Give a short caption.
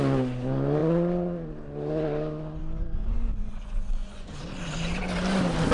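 Rally car engine at high revs, its pitch dropping and climbing again as the car changes gear and slows for corners. Stretches of held, steady revs come in between.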